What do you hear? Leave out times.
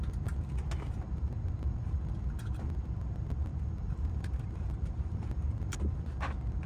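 Clicks and light metallic clinks of a metal LED light fixture being handled and fitted against overhead wood framing.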